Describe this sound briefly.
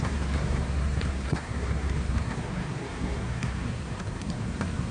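Rain pattering and ticking on a car, heard from inside, over a steady low rumble.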